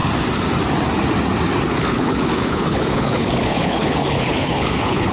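Mountain stream rushing over rocks in small cascades: a loud, steady sound of white water.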